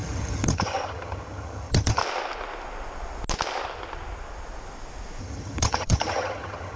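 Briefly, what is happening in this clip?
Handgun shots fired at targets: seven sharp cracks at an irregular pace, each with a short echo, two of them coming as quick pairs.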